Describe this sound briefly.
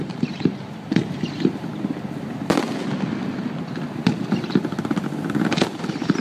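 Aerial firework shells bursting one after another in a display, a run of sharp bangs at irregular intervals over a low rolling rumble.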